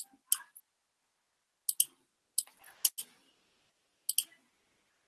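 Computer mouse clicking: a dozen or so sharp clicks at irregular intervals, many in quick pairs.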